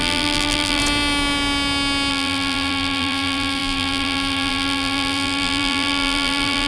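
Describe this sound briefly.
Electric motor and propeller of an RC Stryker flying wing whining steadily under power, heard from the onboard camera.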